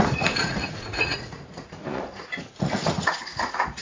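Glass candy jars being handled on a kitchen counter: a run of small clinks, knocks and rattles of glass and lids, with short ringing glass tones about half a second to one and a half seconds in.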